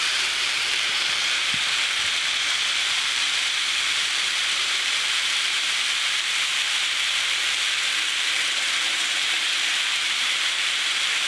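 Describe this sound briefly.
Long HO scale model freight train running fast and continuously around a track spiral: a steady, even rushing hiss of its many wheels rolling on the rails.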